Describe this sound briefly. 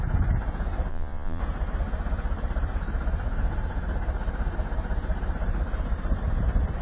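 Wheel loader's diesel engine running steadily, a low rumble.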